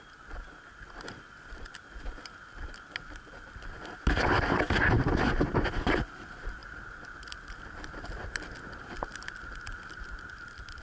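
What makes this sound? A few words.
wind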